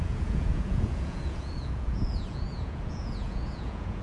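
Wind buffeting a phone's microphone as a steady low rumble. A songbird calls over it in the second half: several short, high, arched chirps in quick pairs.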